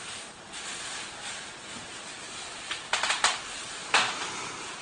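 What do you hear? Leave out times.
Steady low hiss with a few scattered sharp clicks and knocks.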